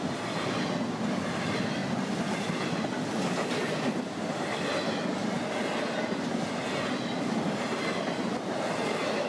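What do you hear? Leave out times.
Intermodal freight train cars rolling steadily past: a continuous rush of steel wheels on rail with a rhythmic clickety-clack.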